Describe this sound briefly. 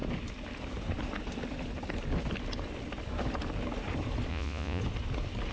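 Mountain bike rolling over a dirt trail, heard through an action camera's microphone: wind buffeting the mic over tyre and drivetrain noise, with scattered knocks and rattles.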